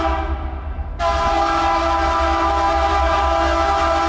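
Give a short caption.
BNSF diesel freight locomotive's horn sounding the grade-crossing warning: two long blasts, a short one and a final long one.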